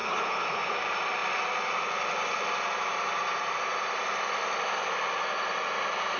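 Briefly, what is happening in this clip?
Radio-controlled models' motors and gear drives running steadily, a whine made of several tones that shifts a little in pitch now and then.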